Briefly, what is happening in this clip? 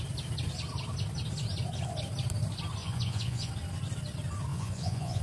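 Birds calling.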